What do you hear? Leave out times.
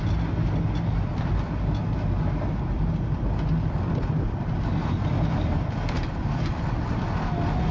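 Blackpool 'Western Train' heritage tram running along the promenade tramway: a steady low rumble of the car rolling on the rails.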